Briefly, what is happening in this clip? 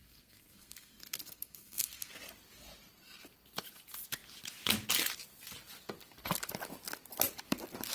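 Wrapper of a 2022 Bowman Inception baseball card pack being torn open and crinkled by hand, in irregular bursts.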